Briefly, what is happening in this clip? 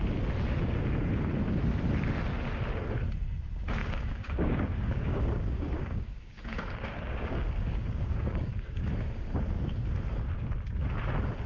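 Heavy wind buffeting on an action camera's microphone during a fast downhill mountain-bike run, a constant low rumble broken by frequent knocks and rattles from the bike over rough trail.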